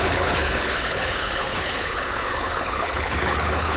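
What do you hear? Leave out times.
KTM 890 Adventure R's parallel-twin engine running under way at low speed on a dirt track, its revs rising and falling several times as the throttle is opened and closed, with tyre and gravel noise beneath.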